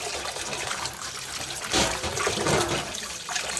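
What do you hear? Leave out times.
Tap water running into a plastic bowl of lettuce while hands swish and splash the leaves to rinse them.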